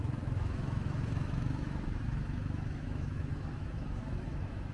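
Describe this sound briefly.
City street ambience: motor traffic running steadily, with scattered voices in the background.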